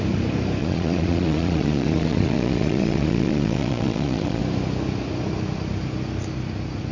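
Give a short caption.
A motor vehicle's engine hums steadily in the background and slowly fades away.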